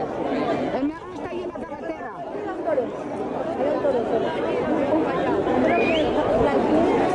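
Crowd of people chattering and calling out at once, many overlapping voices with no single speaker standing out, growing slightly louder. A brief rising shout or whistle cuts through once, past the middle.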